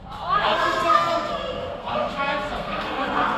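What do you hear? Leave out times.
Pickleball paddles hitting a hard plastic ball in a rally.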